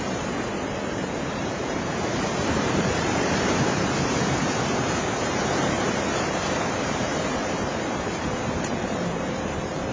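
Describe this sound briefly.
Wind buffeting the microphone over the wash of water, with the faint drone of a Tohatsu 70 hp two-stroke outboard on a boat running offshore, its pitch drifting slowly as the boat moves.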